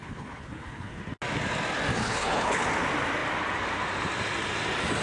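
Road traffic on a city street: after a brief dropout about one and a half seconds in, a car drives past close by with steady tyre and engine noise.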